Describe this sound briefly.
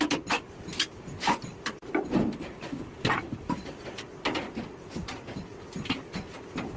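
Irregular knocks, clanks and rattles of a large sheet-metal boat hull plate being bent by hand with wooden planks used as levers.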